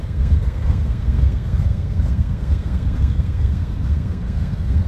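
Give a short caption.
Freight cars, empty-looking open gondolas and a covered hopper, rolling past on the rails with a steady low rumble of wheels on track.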